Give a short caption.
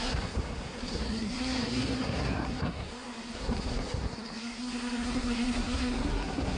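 3DR Iris+ quadcopter's brushless motors and propellers humming steadily in flight, with a thin high whine that wavers slightly, over wind buffeting the microphone.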